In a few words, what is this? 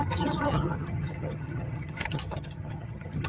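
vehicle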